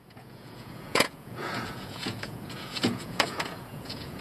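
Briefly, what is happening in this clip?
Scattered metallic clicks and clinks of a socket wrench with an extension working on a truck's front differential plug.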